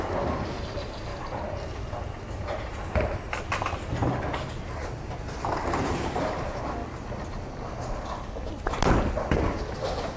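Bowling alley background with scattered small clacks, then a loud sharp crash about eight and a half seconds in, followed by a brief clatter: a bowling ball striking the pins.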